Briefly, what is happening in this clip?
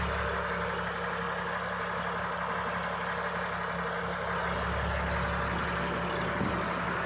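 A Cat 3126 diesel engine in a 2004 Ford F650 service truck idling steadily.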